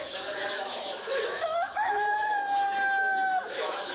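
A rooster crowing: a short rising note about one and a half seconds in, then one long held note that fades near the end, over the clucking of other caged chickens.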